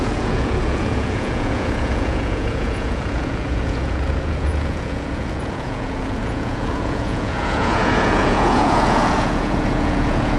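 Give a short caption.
Lorries and a motorhome driving past on a wet road: diesel engines running with tyres hissing on the wet surface.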